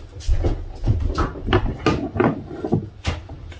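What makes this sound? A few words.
handling noise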